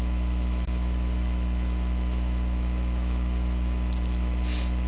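Steady low electrical hum with a faint hiss, with a soft click about a second in and a brief soft hiss near the end.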